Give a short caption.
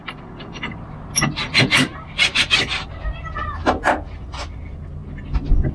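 Cordless drill/driver working the small nuts and bolts that hold the weights on a Polaris RZR primary clutch: brief whirs of the drill among many sharp metal clicks and knocks of the tool and parts.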